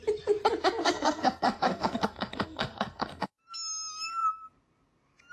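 A rapid run of pulsing sounds, about seven a second, lasting some three and a half seconds and stopping abruptly. Then a cat meows twice: two long, high, steady-pitched meows with a pause between them.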